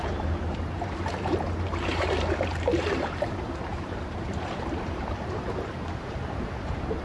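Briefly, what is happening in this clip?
Sea water rushing and splashing along a sailing yacht's hull under way.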